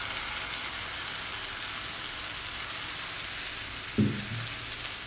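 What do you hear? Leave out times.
Vegetable-and-egg omelette mixture frying in hot oil in a cast iron skillet.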